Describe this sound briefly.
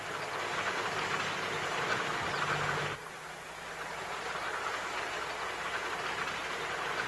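A motor vehicle approaching on a dirt road: a steady rushing of engine and tyres with a low hum, growing louder.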